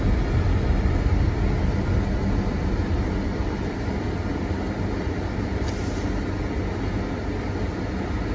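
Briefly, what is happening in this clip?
Car cabin noise while driving on snow-covered roads: a steady low rumble of tyres and engine.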